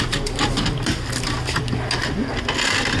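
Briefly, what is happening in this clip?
Blue shipping tape being peeled off the plastic trays of an Epson EcoTank printer.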